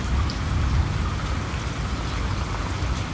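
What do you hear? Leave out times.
Steady rain falling, with many scattered sharp drop ticks over a low rumble.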